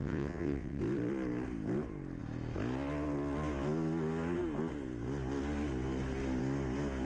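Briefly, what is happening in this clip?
The fuel-injected 450cc four-stroke single-cylinder engine of a 2020 Yamaha YZ450FX dirt bike being ridden. Its pitch rises and falls again and again as the throttle is opened and closed.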